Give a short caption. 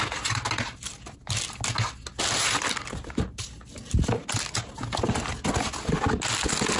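Loose LEGO plastic pieces clicking and rattling against each other and the tabletop as they are gathered, mixed with the crinkling of a clear plastic parts bag being handled.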